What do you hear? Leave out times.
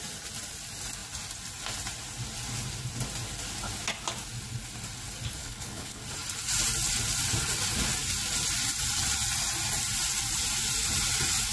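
Diced onion, garlic and anchovies sizzling as they sauté in a small saucepan.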